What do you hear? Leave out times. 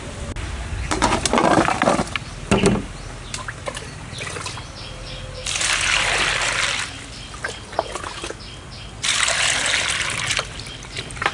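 Water sloshing and splashing in a metal basin as ginger rhizomes are washed by hand.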